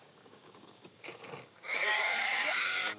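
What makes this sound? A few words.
parrot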